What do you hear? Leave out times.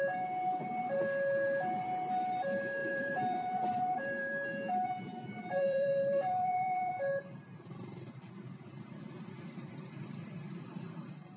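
Level-crossing warning alarm sounding an endless alternating low–high two-tone over the rumble of a passenger train's wheels rolling past.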